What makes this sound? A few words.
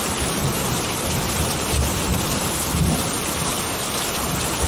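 thunderstorm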